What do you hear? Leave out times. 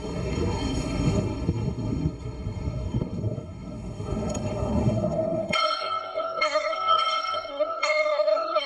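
An Amtrak train of double-deck Superliner cars rolls past, with steady wheel-on-rail noise.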